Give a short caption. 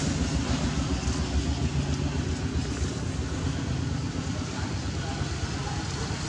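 An engine running steadily, with voices.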